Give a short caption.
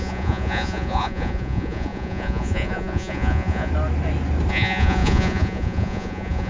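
A truck's engine droning steadily as heard from the cab while driving, with tyre and road noise.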